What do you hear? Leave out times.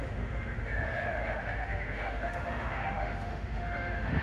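People talking nearby.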